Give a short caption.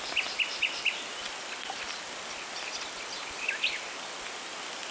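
Small birds chirping faintly in short runs of quick high chirps, several times over, against a steady outdoor background hiss.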